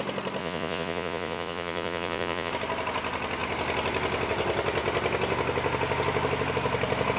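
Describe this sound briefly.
1948 Case VA tractor's four-cylinder engine running steadily with an even, rapid beat as the tractor is driven.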